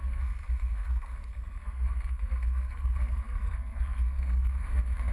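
Off-road 4x4 driving on a rough dirt track, heard from a bonnet-mounted camera: a steady low rumble of engine and tyres on gravel, with wind buffeting the microphone.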